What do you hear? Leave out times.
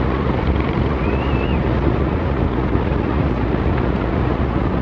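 Steady rush of airflow buffeting the microphone of a camera mounted on a hang glider in flight.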